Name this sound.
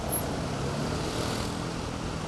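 road traffic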